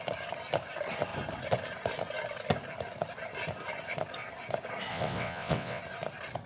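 Hand-cranked food mill being turned to press boiled potatoes into purée: a continuous grinding noise with many small clicks.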